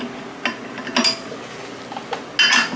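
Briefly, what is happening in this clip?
Metal key clicking and clinking against a build-plate screw of a resin 3D printer as it is fitted and turned to loosen the screw: a few separate sharp clicks.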